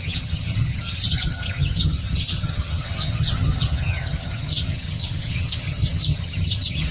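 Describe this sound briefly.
Roosters crowing faintly.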